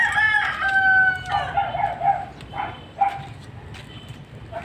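A rooster crowing: one long call of about two seconds, then a few short, fainter notes.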